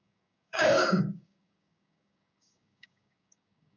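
A man coughs once, loudly and sharply, about a second in.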